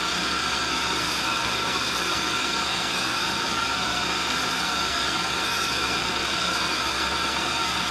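A tool and cutter grinder's coarse Norton seeded-gel wheel running against a hardened lathe center spun by the motorized work head. It makes a steady whir with light grinding as the center sparks out with no further infeed, the final passes that leave it true.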